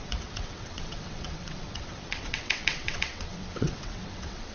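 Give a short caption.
Stylus tapping on a graphics tablet during handwriting: short, sharp clicks in a few clusters.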